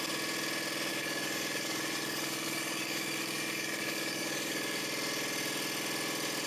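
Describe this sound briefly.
Scroll saw with a Pegas MGT5R blade running and cutting through a hard maple spoon blank.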